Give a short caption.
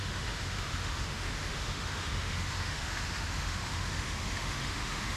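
Steady hiss like falling rain or running water, even throughout, over a low steady hum.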